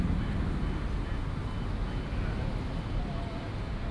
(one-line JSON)
{"title": "Sec., Xinyi Rd., Da’an Dist., Taipei City - Walking on the road", "date": "2015-07-23 13:14:00", "description": "walking in the Street, Traffic noise, Sound of thunder", "latitude": "25.03", "longitude": "121.56", "altitude": "24", "timezone": "Asia/Taipei"}